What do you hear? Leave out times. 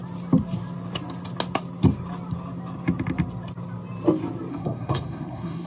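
Huawei Mate 30 Pro phones being handled and set down on a work surface: a series of sharp taps and knocks.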